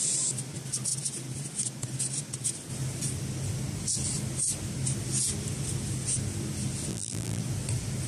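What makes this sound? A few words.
crochet hook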